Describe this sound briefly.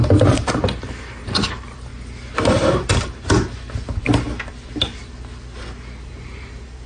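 LEGO plastic bricks being handled and pressed onto a baseplate: scattered faint clicks and taps.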